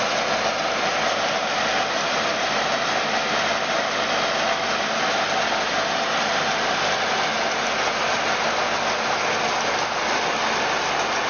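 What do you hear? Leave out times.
5XZD-15AC grain cleaner and grader running with a yellow auger feeding grain into its hopper: a loud, steady mechanical rattle and hum that holds without a break.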